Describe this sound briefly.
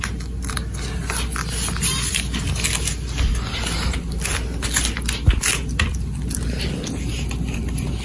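African pygmy hedgehog crunching dry food pellets, a loud, irregular run of sharp crunches as it chews, coming thickest in a few bunches.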